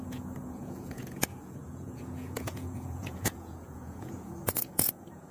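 A handful of sharp clicks and taps from fishing tackle being handled, the last two close together near the end, over a low steady hum that fades out about three and a half seconds in.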